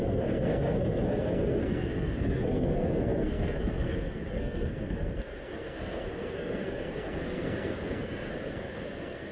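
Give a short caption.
Sea waves washing and breaking against shoreline rocks, with wind buffeting the microphone.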